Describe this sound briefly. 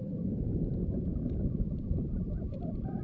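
Rushing air buffeting a GoPro camera riding in a weather-balloon payload as it climbs, heard as a dense low rumble.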